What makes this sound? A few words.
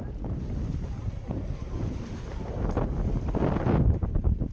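wind noise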